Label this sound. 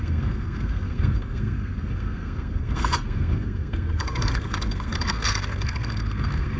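fishing reel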